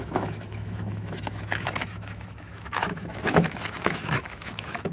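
A cardboard box flap is opened and the foil anti-static bags of LED bulbs inside are rustled by hand, making irregular crinkles and small knocks.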